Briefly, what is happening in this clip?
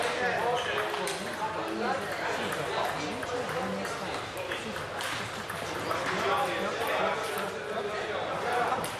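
Table tennis balls clicking off tables and bats in rallies at several tables at once, a steady scatter of sharp clicks throughout.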